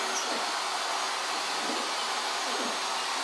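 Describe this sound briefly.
Steady, loud whir of a running workshop machine motor.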